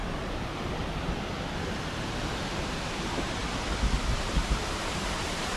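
Doodhani waterfall pouring steadily: an even, dense rush of falling water. A few low bumps come about four seconds in.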